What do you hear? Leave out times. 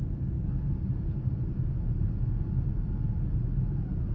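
Steady low cabin rumble of a Boeing 787-9 in its climb after takeoff, heard from inside the passenger cabin.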